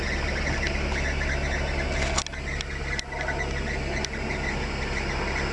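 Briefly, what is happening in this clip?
1999 Nissan Maxima GLE's 3.0-litre V6 idling just after a cold start, heard from inside the cabin.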